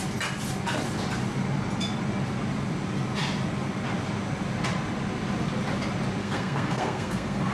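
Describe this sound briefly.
Restaurant room tone.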